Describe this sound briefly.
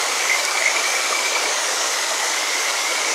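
Kajika frogs (Buergeria buergeri) singing over the steady rush of a mountain stream. They give high, clear whistled phrases, each a drawn-out trill that breaks into a run of short rising notes, in several bouts.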